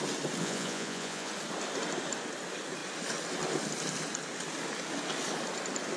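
Sea waves washing in a steady rush of noise, with wind.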